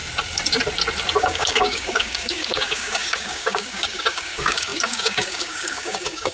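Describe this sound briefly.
Potato fries deep-frying in hot oil in a stainless steel pot: a steady sizzle with many scattered crackles and pops. A nylon slotted spoon stirs and scoops the fries out, knocking against the pot now and then.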